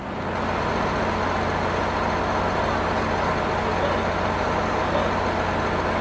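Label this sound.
engine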